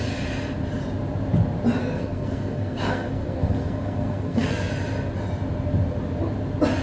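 A woman's sharp, forceful breaths out, about five over eight seconds, one with each sit-up rep as she works hard, over a faint steady hum.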